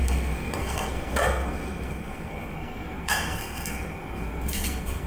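Steel bowl clinking against the rim of a stainless steel mesh flour sieve as boiled potatoes are tipped into it: a few sharp metallic clinks, the loudest about one and a half seconds in and again just past three seconds.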